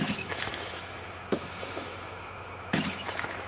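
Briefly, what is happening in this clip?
A multi-shot consumer fireworks cake firing.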